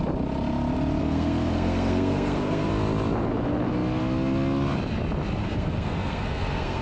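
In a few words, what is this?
motorcycle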